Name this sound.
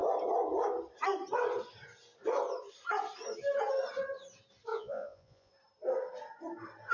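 dog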